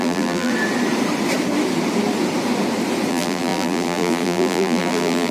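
Metro train running noise heard from inside the coach: a steady rumble and hiss of wheels on rail and running gear as the train pulls into a station platform.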